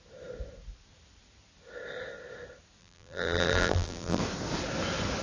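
A man breathing close to the phone's microphone: two short breathy breaths about a second and one and a half seconds in, then a longer, louder breath from a little before three and a half seconds in.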